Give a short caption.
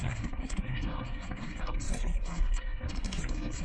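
Cabin noise of an SJ X2000 high-speed train at speed.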